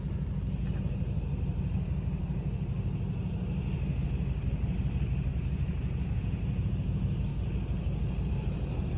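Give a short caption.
Boeing Stearman biplane's radial engine running at low power as it taxis, the propeller beating steadily.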